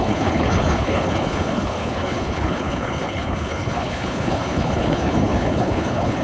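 Steady rushing noise of wind and shallow sea at the shoreline, with an uneven low rumble.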